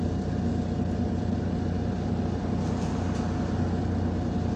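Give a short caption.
Cabin sound of a MAZ-105 articulated city bus under way: the engine and drivetrain give a steady low drone with a constant whine above it. A few faint, short rattles can be heard now and then.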